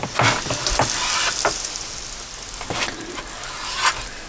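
Chef's knife cutting through bread dough and knocking on a plastic cutting board about five times, over a light hiss.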